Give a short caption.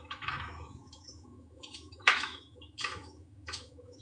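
A knife cutting fresh coconut flesh into small pieces: irregular crisp cuts and clicks.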